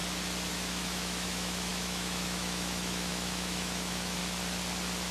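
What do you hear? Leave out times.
Steady hiss with a constant low hum and fainter steady tones above it, the playback noise of a blank stretch of videotape.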